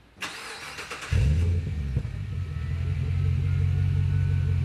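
A GM 6.2-litre LS3 V8 being started: the starter cranks for about a second, the engine catches about a second in with a loud flare, then settles into a steady, low idle.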